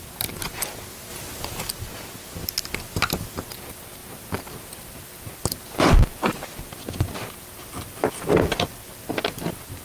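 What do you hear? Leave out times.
Small metal parts and hand tools clicking, tapping and scraping against a miniature V-twin model engine as it is assembled by hand.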